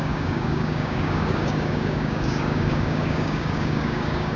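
Steady low hum of an idling engine over general street noise.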